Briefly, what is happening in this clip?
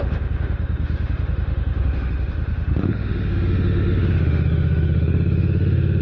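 Triumph Street Scrambler's parallel-twin engine exhausting through baffled Zard straight-through slip-on pipes on stock headers, accelerating through the gears: pitch rises in several pulls, each broken by a drop at an upshift.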